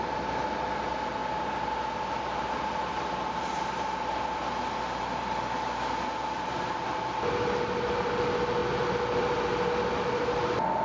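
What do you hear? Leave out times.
Stryker armoured vehicles' diesel engines idling: a steady rumble with a high whine on top.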